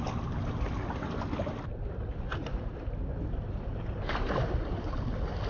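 Wind buffeting the microphone over small waves lapping against shoreline rocks, with a brief thump about four and a half seconds in.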